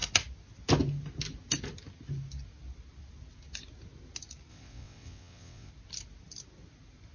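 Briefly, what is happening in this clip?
Small black Lego pieces of a micro-scale ship model being pulled apart by hand: a run of light plastic clicks and snaps.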